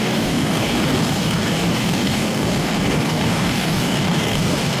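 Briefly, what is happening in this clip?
Fighter jet engines running on an aircraft carrier flight deck: a loud, steady roar with thin high whines.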